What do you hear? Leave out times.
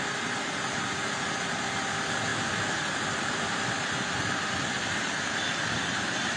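Rushing water of a small mountain stream cascading over rocks, a steady, even roar.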